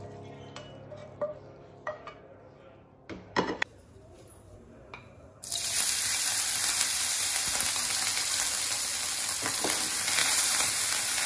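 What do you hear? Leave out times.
Diced meat frying in a little oil in a nonstick frying pan, sizzling steadily while a wooden spatula scrapes and taps against the pan as it is stirred.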